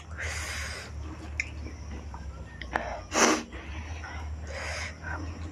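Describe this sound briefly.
Close-up eating sounds: wet mouth clicks and chewing.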